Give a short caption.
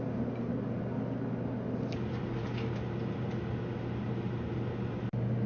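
A steady low electrical hum from a running appliance, with a few short light clicks and clinks scattered through it.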